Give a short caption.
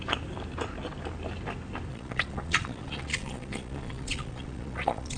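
Close-miked chewing of a mouthful of skewered Thai-style sausage.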